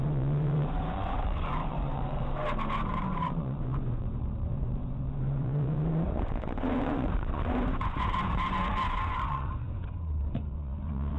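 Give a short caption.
Car engine heard inside the cabin during hard track driving, revs rising and falling through the gears and corners.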